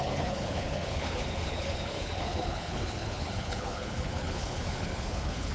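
Canada Line SkyTrain electric train running along the elevated guideway, its hum and a faint high whine fading as it moves away, over a steady low rumble of street traffic.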